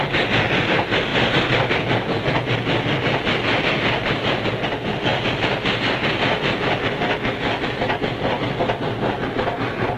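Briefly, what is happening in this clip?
A Norfolk & Western Y-class 2-8-8-2 articulated steam locomotive working a freight train past, with steady steam exhaust and the wheels clattering over the rail joints.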